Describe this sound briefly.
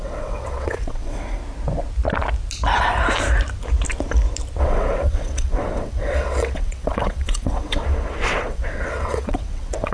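Close-miked chewing and biting of chicken and noodle soup, with wet mouth sounds and crunching. Many short, sharp clicks run through it, along with a few longer swells of noise.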